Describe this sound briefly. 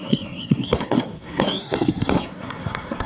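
Badaboom fireworks finale firing: a rapid run of sharp pops and bangs from shots and bursting shells.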